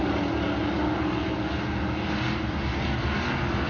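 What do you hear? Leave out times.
A pack of dirt-track Midwest Modified race cars racing, their V8 engines running loud and steady. The pitch rises and falls as the cars accelerate down the straights and back off into the turns.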